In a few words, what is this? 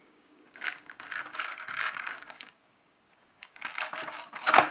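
plastic packaging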